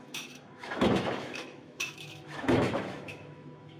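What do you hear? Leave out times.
Mechanical stamping press cycling with a progressive die.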